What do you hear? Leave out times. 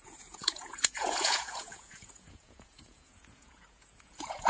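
A hooked fish splashing at the water's surface as it fights a bent fishing rod: four separate splashes.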